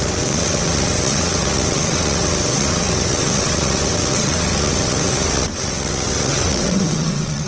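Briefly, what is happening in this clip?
Husqvarna GT52XLSi lawn tractor's 24 hp Briggs & Stratton V-twin running with a mild surge, its speed wavering.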